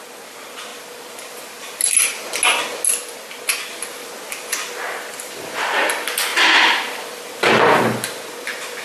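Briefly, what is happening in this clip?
Handling noise of a kydex sheath and small hardware worked by hand: irregular clicks, taps and short scrapes of plastic and small parts.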